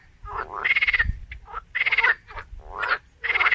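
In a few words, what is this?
frog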